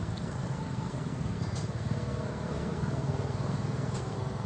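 Steady low hum of an engine running, with a couple of faint clicks.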